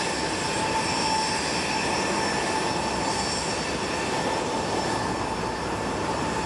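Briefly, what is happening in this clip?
Boeing 737-800's CFM56-7B turbofan engines running at taxi power as the airliner taxis: a steady jet whine with several high tones over a broad rush.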